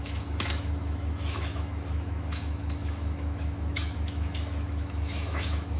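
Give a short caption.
Crisp, wet crunching of watermelon, in short irregular bursts, as a young macaque bites and chews slices and a knife cuts through a whole melon. A steady low hum runs underneath.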